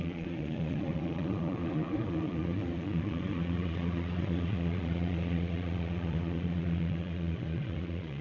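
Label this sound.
engine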